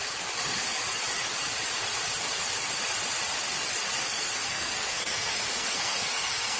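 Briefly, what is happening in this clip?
Horizontal band sawmill running, with a steady mechanical hum and a faint whine.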